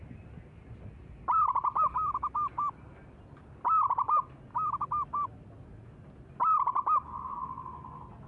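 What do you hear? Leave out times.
Zebra dove (perkutut) cooing.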